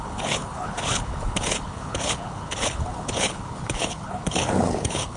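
Horse grazing, tearing at short grass with its teeth and chewing, in a regular series of crisp crunches about twice a second.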